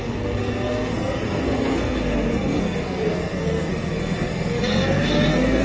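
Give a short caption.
JCB 3DX backhoe loader's diesel engine running and revving up and down several times as the machine manoeuvres.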